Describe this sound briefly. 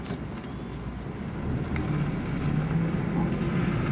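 A car running, heard from inside the cabin.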